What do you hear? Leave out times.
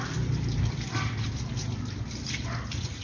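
Water running from a garden hose and splashing over a dog's wet fur and onto wet concrete as the dog is rinsed.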